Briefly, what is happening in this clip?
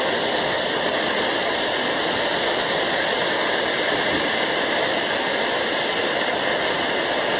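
River water rushing past the camp: a steady, even noise with no breaks or changes in level.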